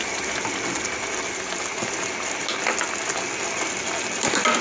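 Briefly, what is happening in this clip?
Stir-fry of cucumber, prawns and tofu sizzling and bubbling in a non-stick wok.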